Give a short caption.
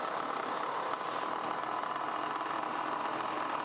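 Two cordless 12-volt reciprocating saws, a DeWalt DCS312 and a Milwaukee M12 Fuel Hackzall, running flat out at the same time, their blades stroking through a wooden 2x4 with steady, dense buzzing.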